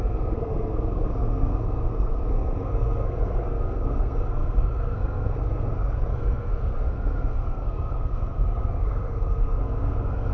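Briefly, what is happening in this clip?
Kawasaki Vulcan S's parallel-twin engine running steadily at a cruise, under a constant low rumble of wind and road noise.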